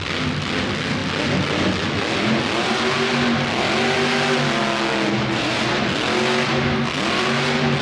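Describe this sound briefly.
Monster truck engine revving hard.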